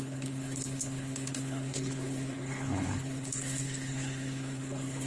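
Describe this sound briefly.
Scattered light clicks and taps of metal tweezers and a pry tool against a smartphone's metal frame and display module as the module is detached, over a steady low hum.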